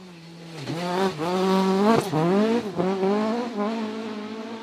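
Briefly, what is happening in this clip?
Rally cars going past at speed in a run of short clips, engines revving hard and dropping back again and again through the gears.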